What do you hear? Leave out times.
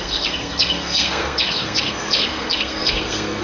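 Bird chirping in short, rapid runs of high notes that repeat again and again.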